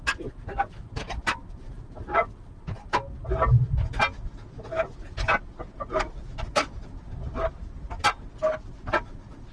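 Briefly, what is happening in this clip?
Iron weight plates being stripped off a barbell in a squat rack and handled: a string of irregular sharp metal clanks, some much louder than others.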